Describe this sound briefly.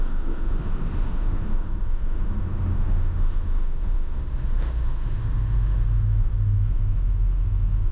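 Mercedes-AMG GLA 45's 2.0-litre turbocharged four-cylinder engine and tyre noise while driving, a steady low drone.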